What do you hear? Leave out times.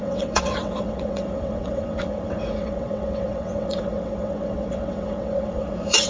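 Metal knife clinking against a glass jar of tartar sauce while sauce is spread onto tacos.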